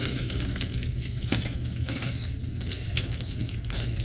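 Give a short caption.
Clear plastic packaging film crinkling and crackling as it is pulled and peeled off a kayak hull, with many short sharp crackles.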